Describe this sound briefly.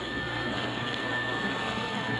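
Insulation blower running, with cellulose insulation rushing through its hose: a steady hiss with a thin, steady high whine over it.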